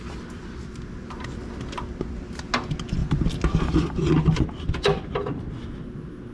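Scattered clicks, knocks and rustling of someone moving about and handling things, loudest from about three to five seconds in, over a steady low hum.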